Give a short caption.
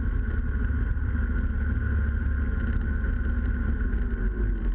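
Snowmobile engine running steadily at cruising speed, recorded close up from a camera on the machine's hood, with a constant whine over the engine drone.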